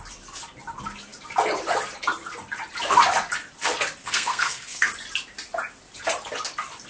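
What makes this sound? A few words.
bathtub water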